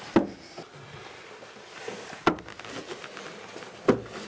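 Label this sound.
knocking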